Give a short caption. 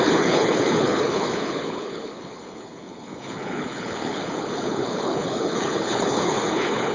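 Ocean surf breaking and washing up a sandy beach in two long swells.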